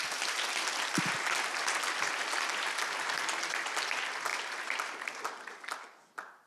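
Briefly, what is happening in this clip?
Audience applause.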